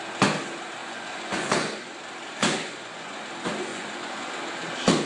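Muay Thai pad work: gloved punches and a kick smacking focus mitts and a belly pad. There are about six sharp smacks roughly a second apart, two of them in quick succession about one and a half seconds in.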